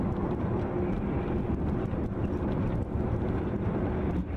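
Steady low rumble of a moving vehicle's engine and tyres on the road, heard from inside the vehicle, with a faint steady hum. A couple of sharp clicks come near the end.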